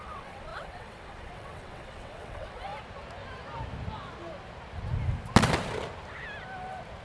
Cabourg - Fireworks on the beach